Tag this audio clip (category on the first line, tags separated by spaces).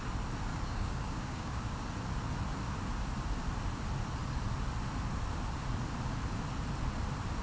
Soundscapes > Nature
phenological-recording nature raspberry-pi